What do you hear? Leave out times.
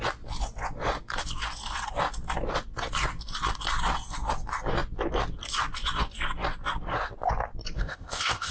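Close-miked crunching and chewing of frosty ice: bite after bite into brittle ice, a dense run of crackly crunches in quick succession.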